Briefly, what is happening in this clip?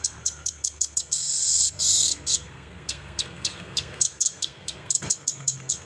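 Velvet-fronted nuthatch calling.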